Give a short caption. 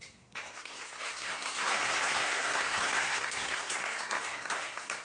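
Audience applauding.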